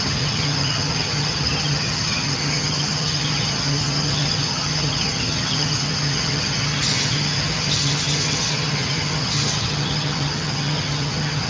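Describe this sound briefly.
Steady chorus of insects: several high-pitched trills held at an even pitch, over a low, steady hum.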